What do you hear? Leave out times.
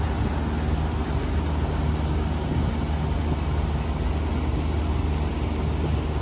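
Boat motor running under way, a steady low drone with rushing wind and water over it.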